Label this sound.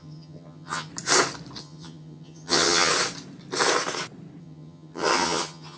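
noodle slurping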